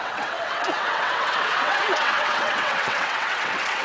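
Studio audience applauding steadily, with a few brief voice sounds mixed in.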